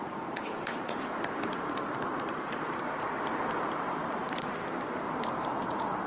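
Fingertips lightly patting lotion-covered facial skin: small, soft, irregular taps, a couple of them sharper about a second in, over a steady background hiss.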